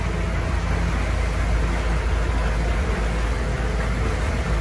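Steady wind noise on the microphone over water rushing past a sailboat's hull while it is under way.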